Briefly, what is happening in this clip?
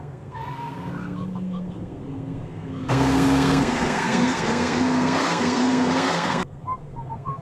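A stock race car's engine and squealing tyres as it skids and turns, heard in several loud edited stretches that start and stop abruptly.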